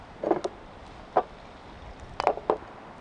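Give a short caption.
Whole quail frying in hot oil in a kazan over a wood fire.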